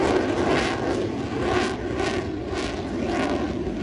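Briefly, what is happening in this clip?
Jet noise from an F/A-18 Super Hornet's two GE F414 turbofans as it flies past.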